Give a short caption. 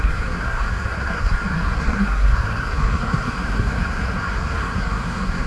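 Passenger boat's engine running steadily under way, a low rumble mixed with the rush of the wake and wind on the microphone.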